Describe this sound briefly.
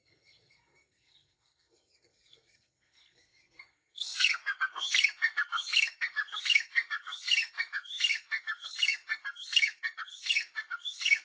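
A bird calling close by. A few faint chirps come first.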